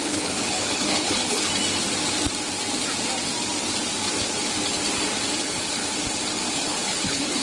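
Robotic arc-welding torch running a continuous weld: a steady hiss from the arc, dipping slightly in level about two seconds in.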